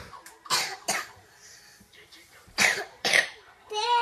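A person coughing: four short coughs in two pairs, about two seconds apart.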